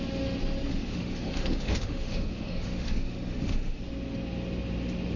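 Kobelco SK200 excavator working: diesel engine running under load with a steady pitched whine, and a few sharp knocks and scrapes as the bucket digs into stony dirt.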